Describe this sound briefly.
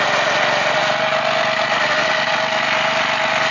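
Small petrol engine of a homemade vertical-tine rotary cultivator running steadily under load as it tills soil, with a steady whine over the engine note.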